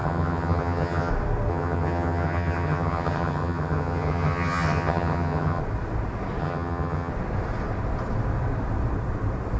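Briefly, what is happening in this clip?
Steady engine and tyre noise of a car driving on a city road, heard from inside the cabin.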